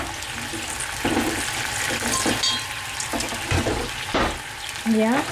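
Whole garlic cloves bubbling in a pan on the stove, a steady sizzle with a few sharp clicks, two of them about three and a half seconds in.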